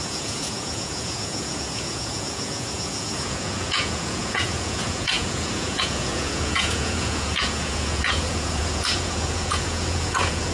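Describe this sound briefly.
Insects, crickets or similar, chirring steadily and high-pitched.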